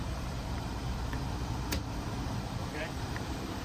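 Steady low hum of the Trane Intellipak running, then a single sharp click about two seconds in as a compressor contactor drops out when the relay is switched off from the controller; the low hum turns less steady after the click.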